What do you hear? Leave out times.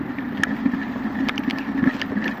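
Bicycle riding over a square of concrete paving tiles: a steady rolling hum with scattered sharp clicks and rattles from the bike.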